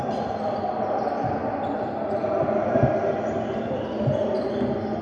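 A basketball bouncing on a hardwood gym floor during play, a few low thumps with the loudest about three seconds in. Short high sneaker squeaks come over a steady hubbub of voices in the large hall.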